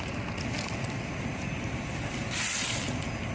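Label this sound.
leaves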